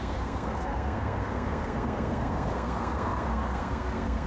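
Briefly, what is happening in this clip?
Steady road traffic noise from cars going by on a wet city street.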